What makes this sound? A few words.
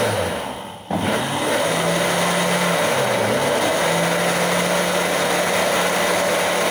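blender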